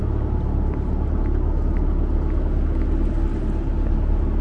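A motor's steady low hum with fixed low pitches, and faint light ticks about twice a second.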